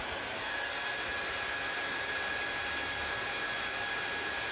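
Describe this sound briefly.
Hand-held hair dryer running steadily, a constant rush of blown air with a faint high motor whine over it.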